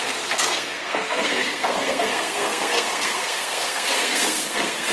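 Mine-train roller coaster cars clattering up a lift hill inside a tunnel, with a loud hiss of a fog effect bursting out about four seconds in and briefly again near the end.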